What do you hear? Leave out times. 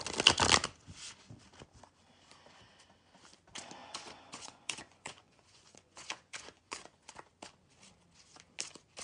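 A deck of tarot cards shuffled by hand.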